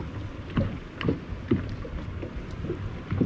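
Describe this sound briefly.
Small waves lapping and slapping against the hull of a bass boat in irregular short splashes, over a low steady hum.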